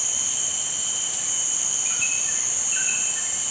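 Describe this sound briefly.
Steady, high-pitched drone of a tropical forest insect chorus, with short chirping notes repeated in several bouts over it.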